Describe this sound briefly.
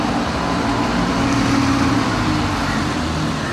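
A few scattered knocks and clicks.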